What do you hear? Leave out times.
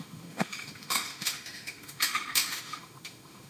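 Cairn terrier puppy eating fast from a metal bowl, the food and her muzzle clinking and rattling against it in quick, irregular clicks.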